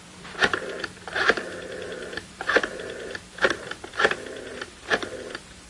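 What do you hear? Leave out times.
Rotary desk telephone being handled and dialled: a few clicks as the receiver is taken up.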